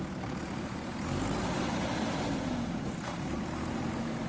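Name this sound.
backhoe loader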